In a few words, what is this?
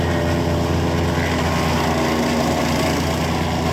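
wood chipper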